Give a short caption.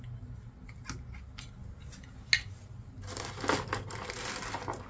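Unboxing handling noises: scattered light clicks and taps of plastic parts against a cardboard box.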